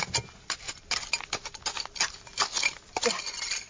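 Metal hand tools clinking and knocking irregularly against rock and gravel, several strikes a second. A brief vocal sound falls in pitch near the end.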